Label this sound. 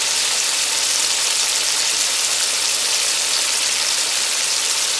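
frying chicken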